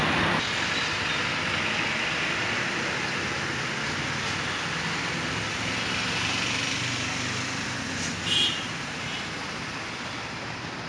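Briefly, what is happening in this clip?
Road traffic heard from a moving vehicle: the steady engine and tyre noise of cars and motorcycles close by.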